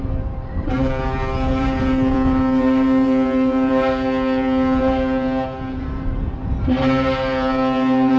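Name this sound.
ship horn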